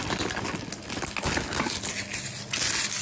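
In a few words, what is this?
plastic wrap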